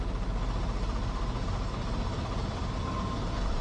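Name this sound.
diesel engine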